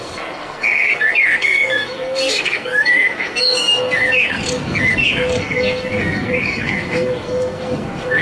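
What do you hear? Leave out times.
Mallard ducklings peeping in bursts of quick, high chirps, several times over.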